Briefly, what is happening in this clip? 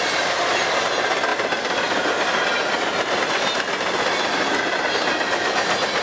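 Empty covered hopper cars of a freight train rolling past close by: a steady, loud rumble of steel wheels on rail with repeated clicking over the rail joints. Thin high squeals from the wheels slide up and down in pitch throughout.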